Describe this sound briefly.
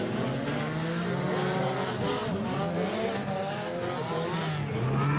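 Several banger racing cars' engines revving together, their pitches rising and falling against one another as the cars drive and jostle on the track.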